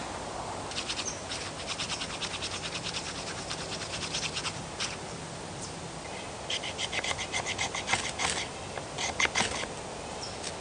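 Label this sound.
scraping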